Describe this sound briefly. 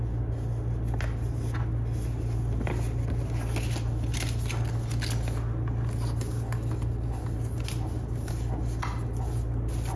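Hands handling an iPad box and its packaging: scattered light clicks, taps and short rustles of cardboard and plastic, over a steady low hum.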